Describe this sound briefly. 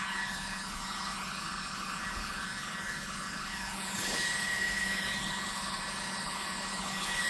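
A miniature handheld electric leaf blower runs steadily, blowing poured acrylic paint around on a wooden cutout. It gives a steady high whine over a rush of air, and the rush swells briefly a few times.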